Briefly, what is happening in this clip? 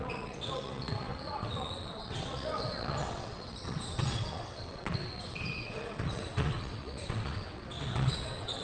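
Basketballs bouncing on a hardwood gym floor in a steady run of thuds, with voices chattering in the background.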